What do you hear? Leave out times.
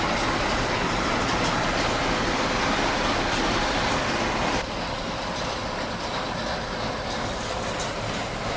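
Bizon Z056 combine harvester working under load while cutting wheat: its diesel engine and threshing machinery running with a dense mechanical rattle.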